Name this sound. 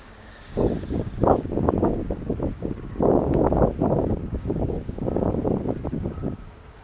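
wind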